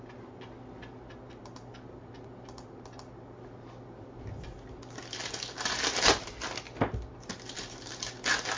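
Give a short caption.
Hands opening a Panini Contenders football card box on a table.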